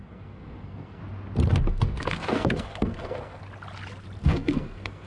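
Splashing and knocking around a kayak on the water. There is an irregular burst from about one and a half seconds in that lasts a second and a half, and a shorter one near the end, over a steady low hum.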